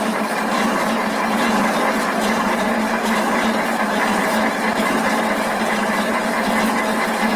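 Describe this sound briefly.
Centre lathe running steadily, its chuck turning a workpiece during external thread cutting: an even mechanical hum with a constant low tone.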